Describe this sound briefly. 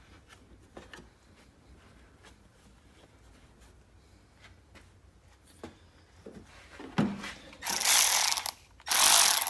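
Cordless electric ratchet motor whining in bursts as it runs bolts out of the lawn tractor engine's covers: two short blips.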